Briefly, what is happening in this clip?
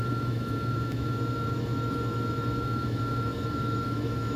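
Cabin noise inside a Bombardier Learjet 75: its rear-mounted Honeywell TFE731 turbofans run with a steady rumble and a constant whine.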